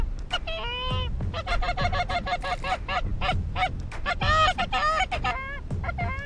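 Goose calling on a hand-held goose call: quick, overlapping honks and clucks, several a second, loudest about four and a half seconds in.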